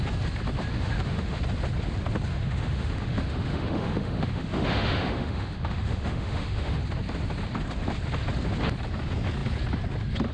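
Wind buffeting the microphone over the rush of water as a slalom windsurf board planes across chop, with frequent short slaps of the hull on the waves. A louder hissing rush comes about four and a half seconds in.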